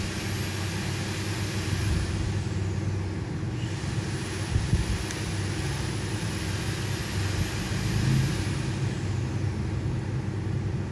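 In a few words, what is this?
background noise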